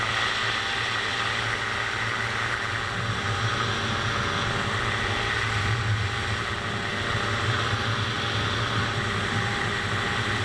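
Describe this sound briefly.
Dominator gyroplane's pusher engine and propeller in flight.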